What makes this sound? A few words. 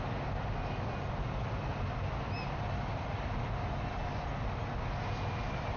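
harbour ambience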